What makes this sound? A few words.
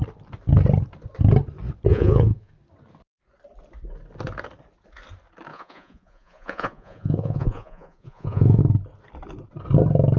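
lion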